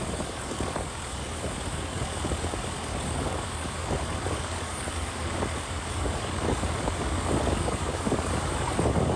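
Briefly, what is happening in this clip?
Riding on a moving motorcycle in city traffic: a steady rumble of bike and road, with irregular gusts of wind buffeting the microphone.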